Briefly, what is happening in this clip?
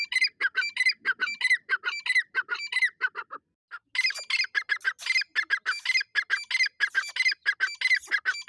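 Grey francolin calls: after a few faint notes and two short rising whistles, long runs of rapid, loud, repeated notes come in four stretches with brief pauses between them.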